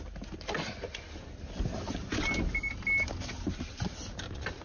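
Rubber floor mat being rolled back and handled over the carpeted stow-and-go floor of a minivan: scattered thumps and scuffs. Three short high beeps sound about halfway through.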